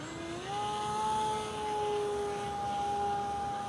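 Electric motor and propeller of an FT Edge 540 RC aerobatic plane in flight: the whine rises as the throttle opens in the first second, holds steady, then drops away at the end. The flier finds the setup running a little light on power.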